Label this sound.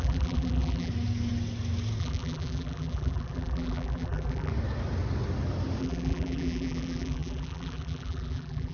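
diesel locomotive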